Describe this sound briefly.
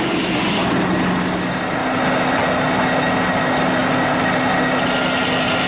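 Century-old double-bladed circular sawmill running with a steady machine hum.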